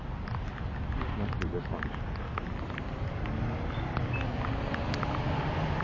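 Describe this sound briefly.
Wind rushing over an action camera's microphone on a moving bicycle in the rain, with car traffic passing on wet pavement and scattered small clicks.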